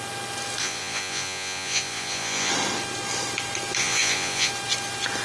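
Small RC crawler rear axle parts being handled and pulled apart by hand. Several sharp little clicks and taps come in the second half, over a faint steady electrical hum.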